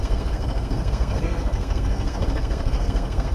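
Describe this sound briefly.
Farm tractor's diesel engine running steadily at an even speed, rigged to drive a water pump.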